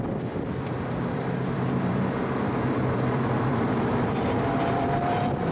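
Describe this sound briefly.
Mazda MX-5's engine running hard as the car slides through a corner, heard from inside the car with wind buffeting the microphone.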